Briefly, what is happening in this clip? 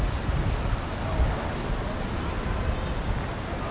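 Rainy city street ambience: a steady rushing noise of rain and traffic, with a low rumble underneath.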